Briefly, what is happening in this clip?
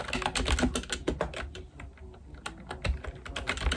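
Typing on a keyboard with round, typewriter-style keycaps.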